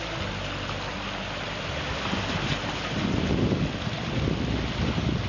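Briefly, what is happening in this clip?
A shallow rocky creek rushing steadily while a Toyota Tacoma pickup drives through it at low speed, its engine running under the water noise.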